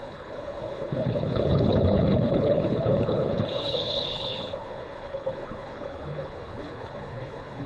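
A scuba diver's breathing through the regulator, heard underwater. A rush of exhaled bubbles swells for about three seconds, then a short high hiss of an inhale comes about three and a half seconds in, over a faint steady hum.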